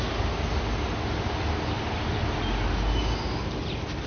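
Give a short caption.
Steady outdoor city rumble heard from a high-rise balcony.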